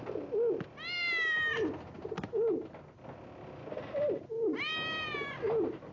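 A cat meows twice, each a long, high meow, about half a second in and again about four and a half seconds in, over a dove's soft cooing repeated every half second or so.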